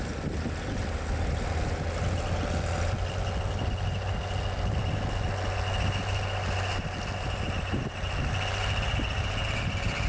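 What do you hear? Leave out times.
1968 Bombardier tracked snow plow moving off.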